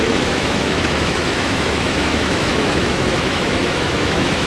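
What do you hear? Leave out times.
Steady rushing noise of wind on the microphone.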